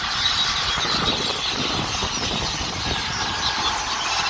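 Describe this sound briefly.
A flock of birds in a tree calling.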